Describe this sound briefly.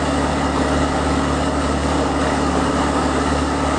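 Honda Cross Cub 110's small single-cylinder four-stroke engine running at a steady riding speed, heard from the rider's head with wind and road noise.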